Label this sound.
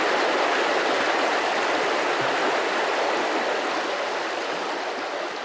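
stream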